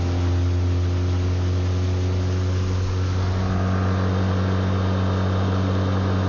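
Outboard motor driving a Gheenoe skiff at a steady cruising speed: a constant engine hum over water rushing along the hull. The engine's tone shifts slightly about three and a half seconds in.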